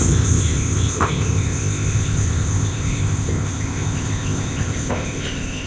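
A few faint clicks as the control knobs of a Monument six-burner stainless steel gas grill are turned up to max, over a steady high background hiss; the burners have not yet lit.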